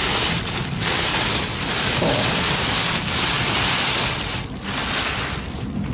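Thin plastic carrier bag crinkling and rustling in uneven swells as it is pulled open off a plastic food tub, dying down near the end.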